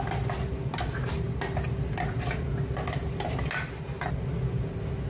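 Steel spoon scraping and clinking inside a steel mixer-grinder jar, scooping thick batter out. It is a quick, irregular run of clinks and scrapes that stops about four seconds in.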